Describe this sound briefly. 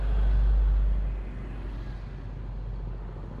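Road traffic passing close by.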